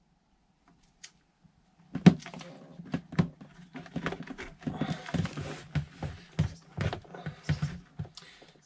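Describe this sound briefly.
Intermittent clicks, knocks and scraping of hands and tools working on an engine in a small space.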